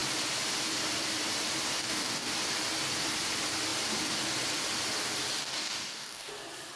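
Steady rushing noise that drops away about five and a half seconds in, leaving a quieter hiss.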